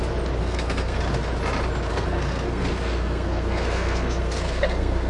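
Steady low rumble and running noise inside a train carriage.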